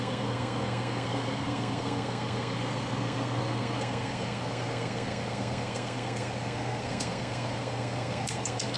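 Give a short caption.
Steady low hum of room noise.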